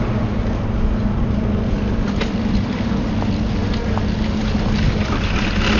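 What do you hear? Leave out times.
Street ambience heard from a moving bicycle.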